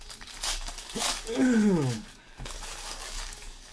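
Foil trading-card pack wrappers crinkling and tearing as they are ripped open and peeled back by hand, with a short voice sound falling in pitch about one and a half seconds in.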